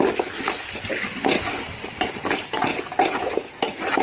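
Wooden spatula knocking and scraping against an aluminium pot while stirring and turning chicken pieces in onion masala, in irregular knocks about two or three a second.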